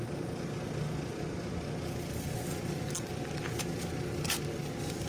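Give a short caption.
A metal shovel digging into dry soil.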